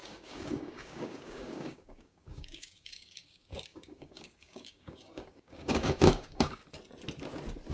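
Large corrugated cardboard shipping box being tipped up and set back down on a table: faint scraping and rubbing of cardboard, with a few louder scuffs about five and a half seconds in.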